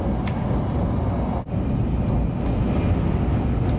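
Shinkansen bullet train running, a steady low rumble with a few light clicks. The noise dips sharply for a moment about a second in, then carries on.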